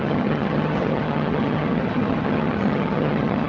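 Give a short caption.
Steady rumble of a double-stack intermodal container train's cars rolling along the rails.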